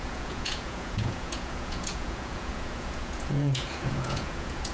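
Scattered light plastic clicks and ticks as a large Transformers Optimus Prime figure's arm joints are worked by hand, over a steady low background hum. A short voiced grunt comes about three and a half seconds in.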